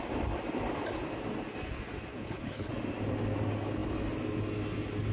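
Changhong CSC-18T1 split air conditioner's indoor unit, fitted with a universal replacement control board, beeping four short high beeps in two pairs as it takes commands from an infrared remote app. A click comes about half a second in, and the unit's fan hums steadily underneath.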